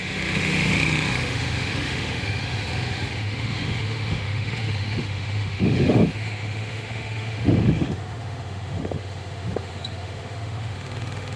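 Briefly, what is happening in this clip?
Motorcycle engine running steadily on the move.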